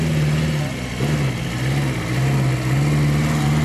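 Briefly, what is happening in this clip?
Vintage car engine running under throttle at steady revs.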